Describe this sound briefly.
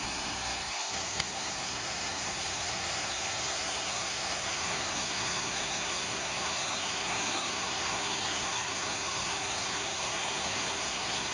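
International combine running steadily while its unloading auger pours shelled corn into a grain trailer, a constant machine drone under a wide hiss.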